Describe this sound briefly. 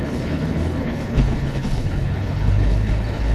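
Car engine and road rumble heard from inside the cabin of a moving car: a steady low hum.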